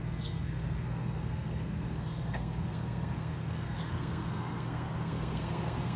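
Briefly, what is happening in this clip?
Car engine idling with a steady low hum.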